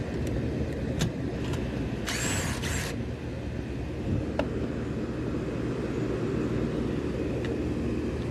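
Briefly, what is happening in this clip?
Steady low mechanical rumble of a Trane rooftop AC unit running, its fans on in cooling stage one.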